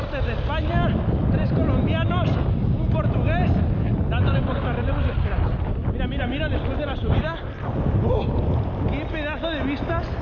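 Wind buffeting the microphone of a camera carried by a rider on a moving mountain bike: a dense, steady rumble, with a man's voice talking over it much of the time.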